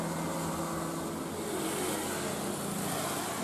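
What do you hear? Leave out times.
Boeing 737-800's CFM56-7B turbofan engines at takeoff power.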